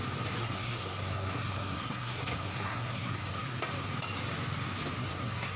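Minced beef sizzling in oil on a large flat metal tawa, with a steady low hum underneath. Between about two and a half and four seconds in come a few sharp clicks as metal spatulas strike and scrape the griddle to turn the mince.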